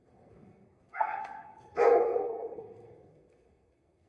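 A dog barking twice, about a second apart, the second bark louder and followed by a long echo through the large indoor arena.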